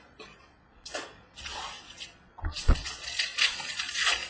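Foil wrappers of trading card packs crinkling and rustling as they are handled, with a sharp knock about three seconds in, then denser crinkling.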